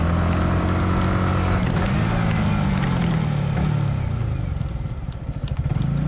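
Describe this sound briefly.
Yamaha R15 v3 motorcycle's single-cylinder 155 cc four-stroke engine heard from an on-board camera while riding. Its revs climb and drop back again and again.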